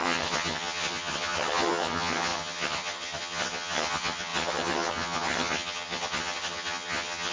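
Heavy rain falling on a river's surface: a dense, irregular spatter of many individual drop hits on the water.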